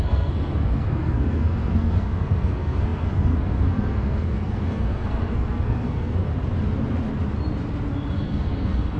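Outdoor city street ambience: a steady low rumble, with a few brief high chirps just after the start and again near the end.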